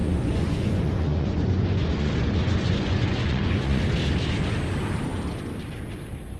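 Jet engines of a hovering VTOL transport aircraft running with a steady, deep roaring noise as their downwash blows up sand. The sound fades away over the last couple of seconds.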